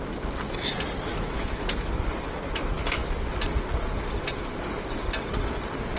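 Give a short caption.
Bicycle being ridden.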